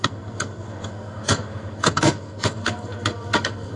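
Screwdriver working a terminal screw on a contactor, tightening a wire connection: a string of about ten sharp, irregular clicks.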